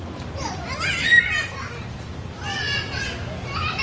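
Young children squealing and calling out as they play, with two high-pitched cries: one about a second in and one near three seconds.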